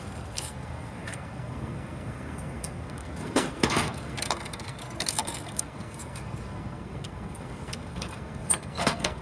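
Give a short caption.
Coins jingling and clinking as they are handled and fed into a drinks vending machine, in scattered short bursts of metallic clicks, over a low steady background hum.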